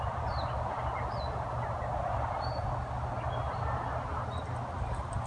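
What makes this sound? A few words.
outdoor ambience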